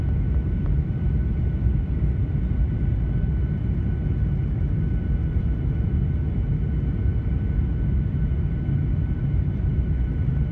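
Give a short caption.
Inside the cabin of a Boeing 737-800 on final approach: a steady rumble of its CFM56 jet engines and airflow.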